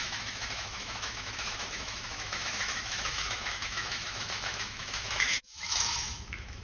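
A long chain of dominoes toppling on a hard tile floor: a rapid, continuous clatter of many small clicks that cuts off suddenly about five and a half seconds in, followed by a short, louder burst of clatter and then quieter scattered clicks.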